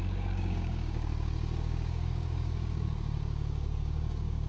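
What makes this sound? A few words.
tractor engine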